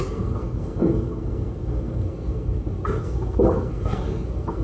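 A person drinking from a plastic water bottle: a few short, soft gulping and bottle-handling sounds over a steady low hum.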